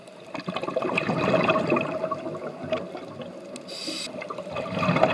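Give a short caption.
Scuba diver breathing through a regulator underwater.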